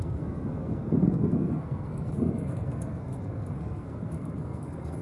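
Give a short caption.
Low, steady rumble of a Boeing 777-200ER's jet engines on final approach.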